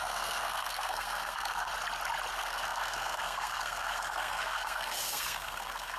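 A white-noise recording of running water, a steady stream-like rush, playing in the background, with a short high hiss near the end.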